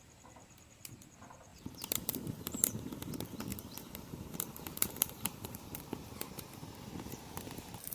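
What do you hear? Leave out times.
Curry boiling hard in a pan over a wood fire, bubbling and frothing.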